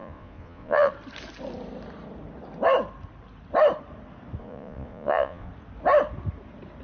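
A small dog barking at the sea from the water's edge: six short, sharp barks, a longer pause after the second.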